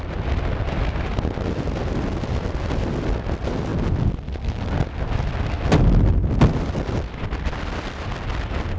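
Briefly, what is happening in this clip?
Heavy wind noise buffeting the microphone on a vehicle travelling at highway speed, with road and engine rumble underneath.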